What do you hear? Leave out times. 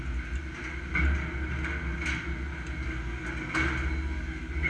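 Steady low rumble of wind on the microphone high on an open steel frame, with a handful of short metallic clicks and knocks from work on the corrugated steel decking.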